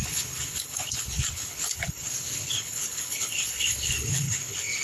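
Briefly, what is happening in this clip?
Birds chirping faintly in the background, with a few sharp clicks and low thumps.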